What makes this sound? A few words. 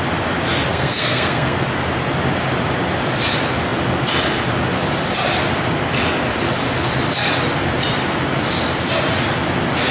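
martial arts uniform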